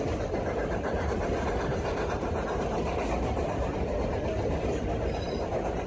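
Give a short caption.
Narrow-gauge passenger train running along the track: a steady, loud rolling noise of wheels on rails that carries on without a break.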